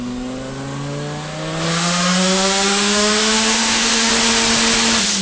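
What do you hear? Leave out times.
Twin-turbo Dodge Viper V10 running on a hub dyno under load. The revs climb.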